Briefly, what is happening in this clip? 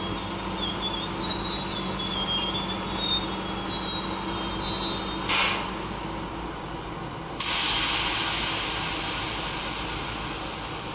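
Network Rail track tamping machine DR 73114 moving slowly past, its diesel engine running steadily.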